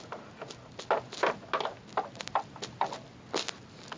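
Small plastic toy figurines clicking and knocking as they are handled and set down on a plastic playset: a dozen or so short, sharp taps at uneven intervals.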